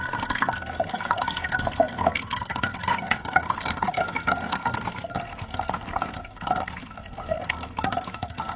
Sound effects > Natural elements and explosions
tap water 1
water is poured into a glass from the tap. Recorded on the zoom H1n recorder
stream, water, trickle